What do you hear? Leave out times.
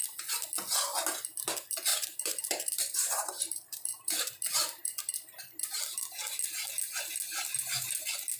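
Metal spatula scraping and knocking against a metal kadhai as a masala paste is stirred and fried in oil: a constant run of quick scrapes and taps.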